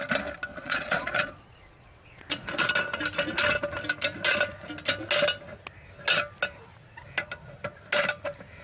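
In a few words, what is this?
hand pump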